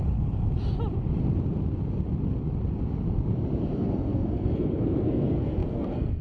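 Wind rushing over the microphone of a camera held out from a tandem paraglider in flight: a loud, steady low rumble of airflow.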